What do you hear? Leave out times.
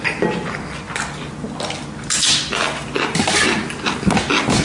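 A person eating at a table: utensils knocking and scraping against bowls and dishes at irregular intervals, with biting and chewing between them.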